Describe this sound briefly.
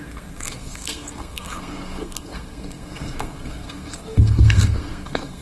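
Close-miked chewing and wet mouth clicks of a person eating takeaway food by hand.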